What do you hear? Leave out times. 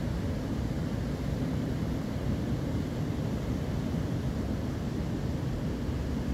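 The Navisence mountain river in flood: a muddy, sediment-laden torrent rushing steadily, its noise heaviest in the low range.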